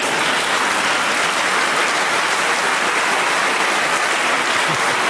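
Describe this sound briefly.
Audience applauding.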